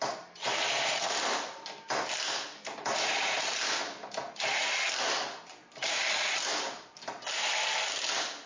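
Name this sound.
cordless drill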